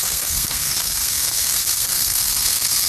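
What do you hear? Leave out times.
Food sizzling steadily in a pan on a portable camp stove.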